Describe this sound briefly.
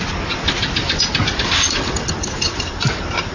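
Light metallic clicks and taps of a small wire bracket being handled and fitted onto a motorcycle exhaust pipe.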